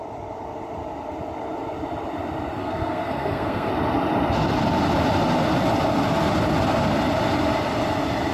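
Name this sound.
freight train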